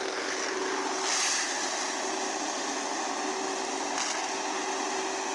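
Galotrax 300 tracked forestry mulcher running hard, its rotor shredding brush and wood: a loud steady drone with splintering and crackling throughout, and a sharp crack near the end.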